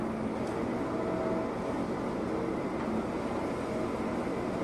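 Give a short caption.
Large car ferry's diesel engines running with a steady low hum while it sets off from the quay, over a constant background wash of noise.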